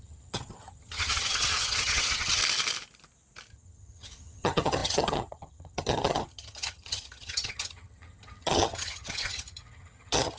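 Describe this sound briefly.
Small plastic toy dishes and cups clattering, clicking and knocking as they are handled in a plastic toy kitchen sink.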